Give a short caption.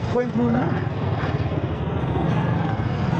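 Small motorcycle engine, a Honda XRM110 underbone, running steadily at low speed as it creeps through a queue, with a few brief high chirps now and then above it.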